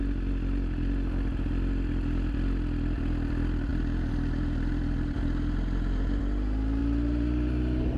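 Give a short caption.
BMW S1000RR inline-four engine running at steady low revs while the bike rolls slowly, with wind and road noise.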